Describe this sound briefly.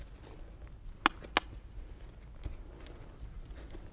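Sharp, short clicks in two quick pairs.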